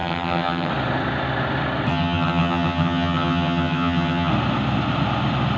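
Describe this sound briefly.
Massey Ferguson 385 tractor's diesel engine running steadily under load, driving a wheat-straw reaper that cuts stubble and blows the chopped straw into a trailer: a continuous engine drone mixed with the machine's whirring rush.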